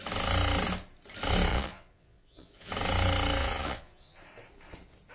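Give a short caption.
Industrial sewing machine stitching lace trim onto fabric, running in three short bursts.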